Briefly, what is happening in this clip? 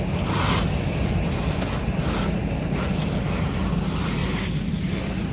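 Fire hose nozzle spraying a steady stream of water onto a burning car, a continuous rushing hiss, over a steady low drone of the fire engine running its pump.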